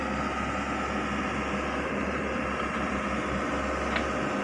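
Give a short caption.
Hitachi Zaxis 110 excavator's diesel engine running.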